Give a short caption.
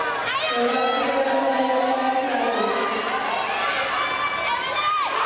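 Spectators at a pencak silat match cheering and shouting as the fighters clash, many voices overlapping with high yells.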